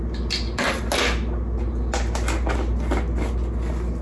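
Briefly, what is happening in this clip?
Light clicks and taps of a plastic measuring spoon and a spice jar as dried Italian seasoning is scooped and shaken into a bowl of pork panko crumbs.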